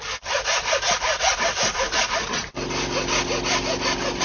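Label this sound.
hacksaw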